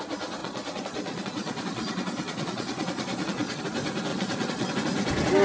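Battery-powered Rail King toy train running along plastic track, its motor and wheels making a fast, even ticking that grows louder as it approaches. A steady horn tone comes in near the end.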